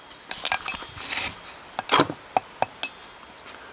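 A new steel exhaust valve being worked by hand into its guide in a Royal Enfield 500 UCE cylinder head: irregular light metallic clicks and clinks as the valve knocks against the head, with a brief scrape about one and a half seconds in.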